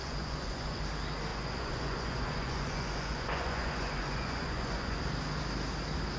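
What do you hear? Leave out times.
Four small-calibre rifle shots from a shooting range, sharp cracks at irregular intervals with a short echo after each.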